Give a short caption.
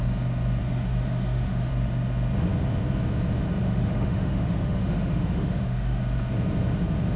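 Heavy construction machinery engines running in a steady drone, the tone shifting a few times as the load changes.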